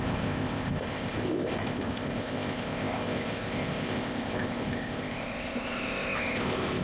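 Steady street ambience heard while riding a bicycle along a city street: the low hum of passing car traffic mixed with the bike's own rolling noise, with a few light clicks and a faint high squeal about five and a half seconds in.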